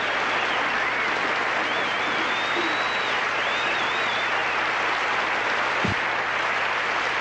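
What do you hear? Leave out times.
Studio audience applauding steadily.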